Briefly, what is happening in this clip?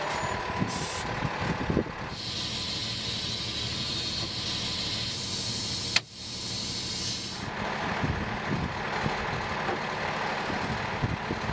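A fire engine's diesel engine idles steadily.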